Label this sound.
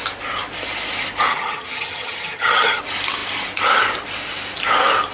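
man's voice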